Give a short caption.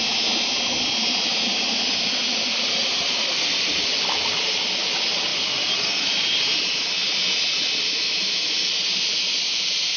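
Steady rushing of flowing stream water, an even hiss that holds at one level throughout.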